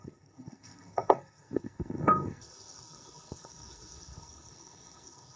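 A wooden spoon knocks and scrapes against a steel cooking pot a few times, the pot giving a short ring on the last knock. A steady soft high hiss starts about two and a half seconds in.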